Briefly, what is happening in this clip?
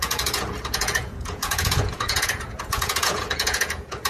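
Hand-cranked come-along cable winch being ratcheted.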